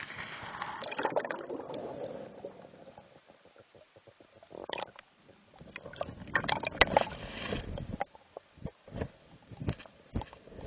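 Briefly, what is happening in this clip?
Underwater camera scraping and knocking as it is dragged through the water and over the bottom, with water gurgling against the microphone.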